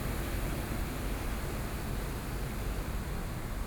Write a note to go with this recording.
Walking through the small streets, Environmental sounds, Traffic Sound, Binaural recordings, Zoom H4n+ Soundman OKM II